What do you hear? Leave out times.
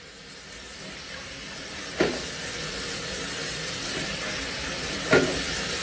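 Kitchen tap running onto a pan in a sink: a steady hiss of falling water that slowly grows louder.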